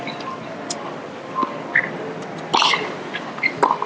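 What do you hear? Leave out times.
Tennis rally on a hardcourt.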